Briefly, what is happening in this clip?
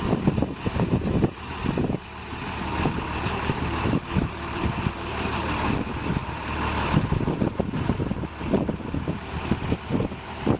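Cummins 5.9-litre inline-six diesel engine of a 1993 Freightliner FL70 truck running steadily.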